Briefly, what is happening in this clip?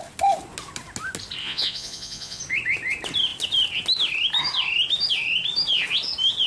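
Birds chirping and singing: series of quick whistled chirps and trills.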